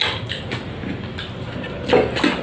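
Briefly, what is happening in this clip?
Eating by hand: fingers mixing rice and dal on a plate, with scattered small clicks and clinks against the plate and bowls and quiet chewing, over a low steady hum.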